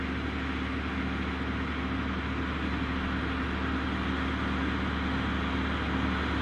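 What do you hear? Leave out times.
Large John Deere tractor engines running under load while pulling reversible ploughs.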